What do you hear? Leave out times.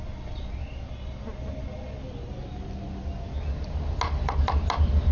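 A low steady rumble.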